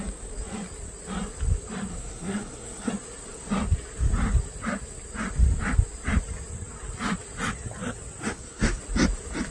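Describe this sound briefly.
Honey bees buzzing around an open Langstroth hive, mixed with scattered clicks and knocks of hive boxes and frames being handled.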